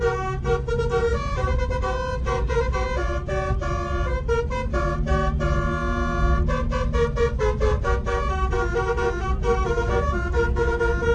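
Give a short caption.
Basuri 'telolet' air horn, a 12-trumpet roof-mounted set on a coach, playing a quick tune of short stepping notes.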